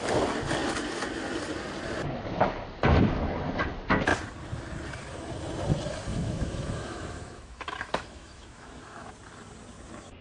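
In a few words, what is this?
skateboard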